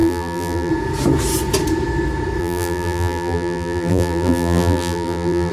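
Steady faint high-pitched electrical whine over a low hum, with a few soft knocks and one sharper knock about four seconds in.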